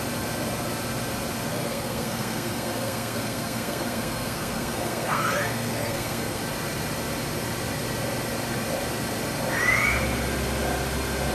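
Mighty Viper PRO-4210 bridge mill running with a steady hum. Two short rising squeals come a few seconds apart, and a deeper hum joins near the end.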